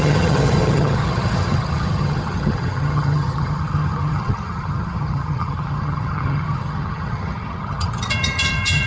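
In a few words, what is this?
crossing bell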